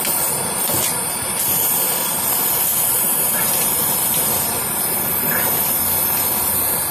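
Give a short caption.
Propane torch burning with a steady hiss as it heats a rust-seized wheel hub to free the axle.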